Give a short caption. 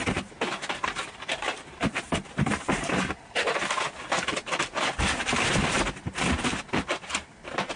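Plastic DVD cases clicking and clattering as they are handled and stacked into a cardboard box, with irregular knocks and rustling of clutter being moved.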